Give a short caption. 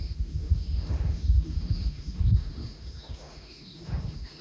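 Insects chirping in a steady, pulsing trill, over low rumbling noise with dull thumps.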